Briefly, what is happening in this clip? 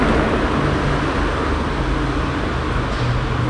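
City street traffic.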